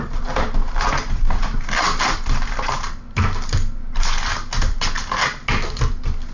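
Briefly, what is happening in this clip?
A trading-card hobby box being unwrapped and opened. Plastic wrap crinkles and tears, cardboard scrapes, and foil packs rustle as they are handled, with irregular rustles and sharp clicks throughout.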